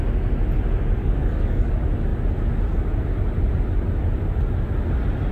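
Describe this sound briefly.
Steady, low outdoor rumble with no distinct events.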